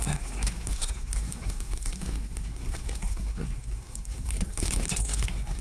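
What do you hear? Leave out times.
Wind buffeting the microphone of a bike-mounted camera, with the crackle and rattle of a mountain bike rolling over a gravel dirt track.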